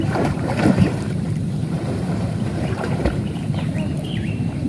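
Water lapping and splashing softly as a person swims through a hot-spring pool.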